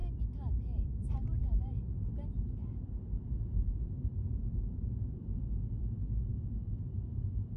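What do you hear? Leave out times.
Road and tyre rumble heard inside a Tesla's cabin, with no engine note since the car is electric: quiet while stopped.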